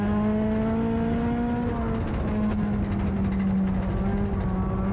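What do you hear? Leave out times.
Dirt-track race car's engine at racing speed, heard from inside the cockpit.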